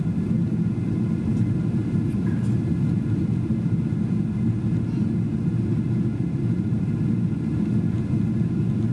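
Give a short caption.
Steady cabin drone inside a Boeing 777-200 airliner in its climb after takeoff: the low, even rumble of its twin turbofan engines and the airflow, heard from a window seat over the wing.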